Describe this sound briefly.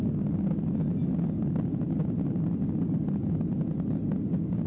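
Boeing 737-800 cabin noise during the climb after takeoff: the steady, low rumble of the CFM56 engines and rushing air, heard from a window seat inside the cabin.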